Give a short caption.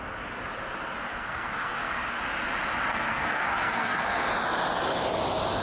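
Airbus A320's twin CFM56-5B turbofan engines at takeoff thrust as the airliner lifts off and climbs away.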